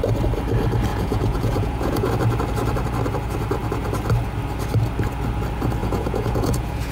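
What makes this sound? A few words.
swab scrubbing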